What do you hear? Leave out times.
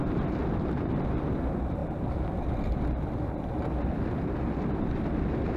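Wind buffeting the microphone of a camera on a moving bicycle: a steady, rough rumble.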